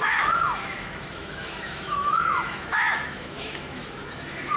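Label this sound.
crow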